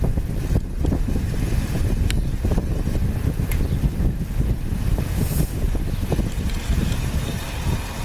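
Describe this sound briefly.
Wind buffeting the microphone of a camera riding on a moving bicycle, a steady low rumble, with a few faint clicks and rattles from the bike over the road.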